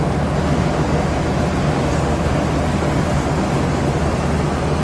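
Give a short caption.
A steady low mechanical hum under an even hiss, unchanging throughout.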